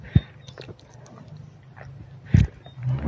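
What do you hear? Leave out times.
Close-up chewing and wet mouth clicks of someone eating a ripe, juicy plum-like fruit.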